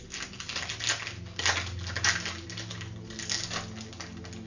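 Foil booster-pack wrapper being torn open and crinkled by hand, a run of sharp crackling rustles.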